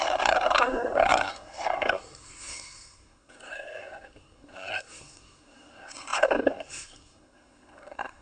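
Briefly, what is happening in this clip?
Felt-tip marker drawing on paper: scratchy strokes of the tip across the sheet in irregular bursts, with short pauses between lines.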